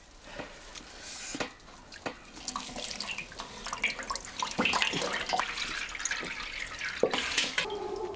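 Milky water running and dripping out of a cloth bag of wet rice paste as it is lifted and squeezed over a metal basin, with light knocks from the bag and basin being handled. The running water picks up from about two and a half seconds in.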